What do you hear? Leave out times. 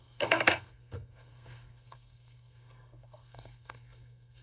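Handling noise on a phone's microphone.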